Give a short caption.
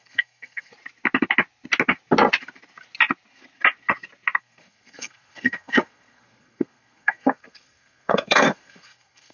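Rusty iron fittings, a washer and old wooden parts of an antique beam drill being handled and taken apart by hand on a wooden workbench: a string of small metal clinks, taps and wooden knocks, in clusters.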